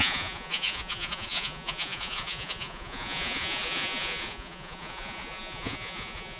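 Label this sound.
keyboard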